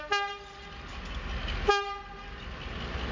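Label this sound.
diesel train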